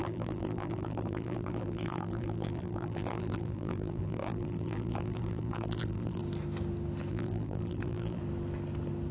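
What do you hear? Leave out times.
Close-miked chewing of rice and chicken, with many small mouth clicks and smacks, over a steady low hum.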